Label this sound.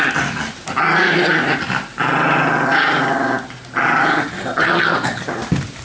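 dog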